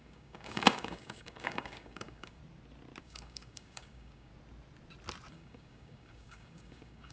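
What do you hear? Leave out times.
Thin plastic clamshell food containers and grocery packaging crinkling and clacking as they are picked up, turned and set down on the counter, in several short bursts with quiet stretches between.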